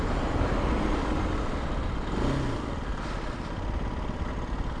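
Aprilia RS 125 motorcycle under way: its single-cylinder four-stroke engine running steadily beneath a heavy, fluttering wind rumble on the microphone.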